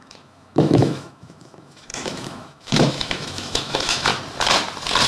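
A folded paper slip being unfolded and flattened by hand, crinkling and rustling in short bursts that begin about a second in and come thicker in the second half.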